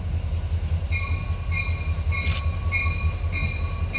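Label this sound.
diesel locomotive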